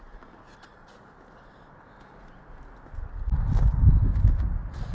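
Footsteps on packed snow, with faint scattered crunches. About two and a half seconds in, a loud, uneven low rumble on the microphone, like wind buffeting, rises and becomes the loudest sound.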